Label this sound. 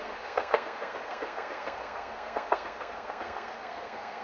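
train wheels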